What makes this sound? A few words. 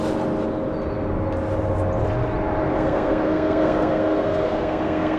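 diesel engine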